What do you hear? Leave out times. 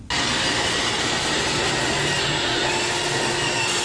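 Roomba 780 robot vacuum running on carpet.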